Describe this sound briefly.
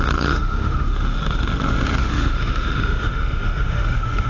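Motor vehicle running continuously.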